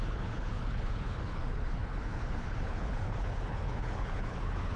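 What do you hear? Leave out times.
Steady road noise of a car driving on snowy city streets: a low engine and tyre rumble with the sound of other traffic, swelling and fading gently now and then.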